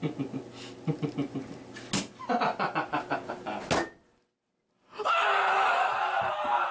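A run of quick short pops with two sharp slaps. After a second of dead silence, a man lets out a long, loud scream about five seconds in.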